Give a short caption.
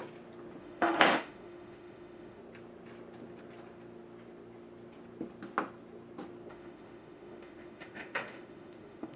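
Scattered plastic clicks and snaps as the plastic case of an ASUS Eee PC netbook is pried apart along its seam with plastic pry tools.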